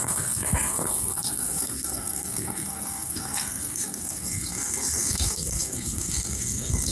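Steady rush of flowing river water, with a few faint clicks over it.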